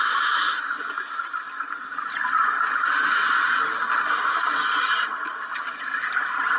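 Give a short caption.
Scuba breathing through a regulator underwater, heard through the camera housing.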